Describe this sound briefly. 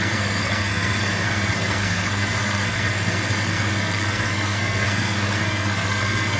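Kenwood stand mixer running at high speed, its whisk beating eggs and sugar into a foam: a loud, steady motor hum.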